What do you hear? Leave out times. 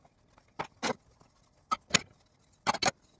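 Metal cutlery and kitchen utensils clinking and clattering in irregular sharp clicks as washed dishes are dried with a towel and put away.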